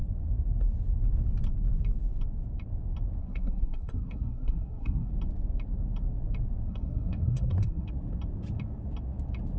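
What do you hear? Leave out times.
Car cabin noise while driving on snowy roads.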